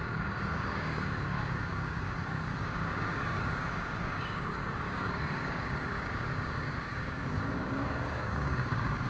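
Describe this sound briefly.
Steady engine and road noise of a motor scooter riding slowly through congested city traffic, with other motorcycles and cars running close by. The rumble swells a little now and then but never stops.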